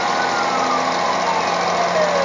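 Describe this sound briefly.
Fire engine siren wailing.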